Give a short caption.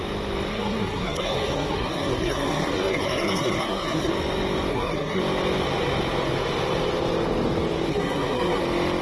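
Motorcycle engine running while riding, heard from the bike itself.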